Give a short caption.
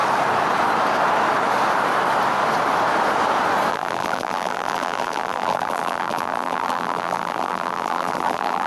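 City street traffic noise.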